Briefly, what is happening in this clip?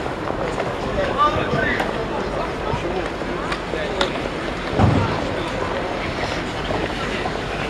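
Outdoor street ambience: a steady wash of city traffic noise and wind on the microphone.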